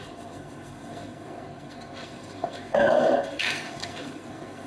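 Metal mesh sieve clanking as it is shaken to sift flour: a sharp metallic clatter about three seconds in, a second one just after, each dying away quickly.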